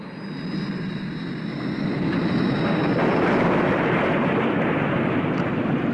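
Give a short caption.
Jet aircraft engine noise at a carrier launch.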